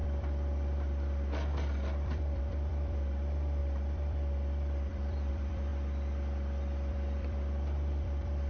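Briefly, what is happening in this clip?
John Deere compact tractor engine running at a steady speed while its backhoe is worked, with a steady whine over the low engine hum.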